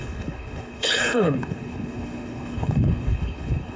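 A person coughs once about a second in, the sound dropping in pitch. A dull low thump follows near the three-second mark.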